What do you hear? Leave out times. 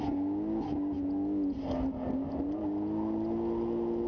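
Nissan S13's engine under hard load, heard from inside the cabin while drifting. The revs climb and fall again and again.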